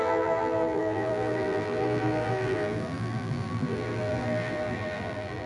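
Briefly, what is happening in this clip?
Norfolk Southern freight train's locomotive horn blowing a chord of several notes in four blasts, the last two long, while the diesel locomotives approach.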